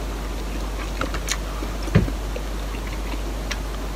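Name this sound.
eating noodles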